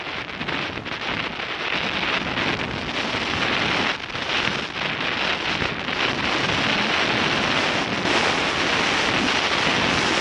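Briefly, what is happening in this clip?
Rushing wind noise from the airflow over a hang glider's camera microphone in flight, steady and loud.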